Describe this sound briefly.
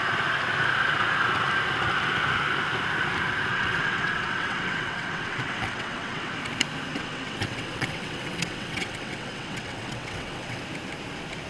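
Model train running with a camera truck along model railway track: a steady whine of the locomotive's motor and the rattle of wheels on the rails.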